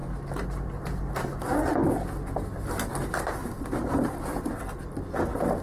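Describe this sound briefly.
Irregular clicks, knocks and scrapes from hands and a blade working among plastic and clay plant pots and gravel substrate.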